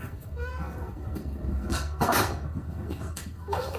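A young child's voice making short sounds, with a loud, brief noise a little past two seconds in and another near the end.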